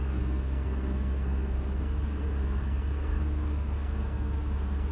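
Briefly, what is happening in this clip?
Hyundai excavator's diesel engine and hydraulics running at a steady speed, heard from inside the operator's cab as a constant low drone.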